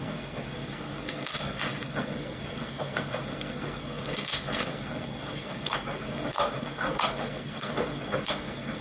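Pink homemade slime made from Colgate toothpaste and shower gel being kneaded and poked by hand, giving sharp wet pops and clicks as air pockets burst. A few come singly at first, then they follow about every half second to second near the end.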